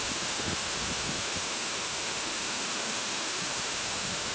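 Tall waterfall pouring steadily over a rock ledge: a constant, even rush of falling water.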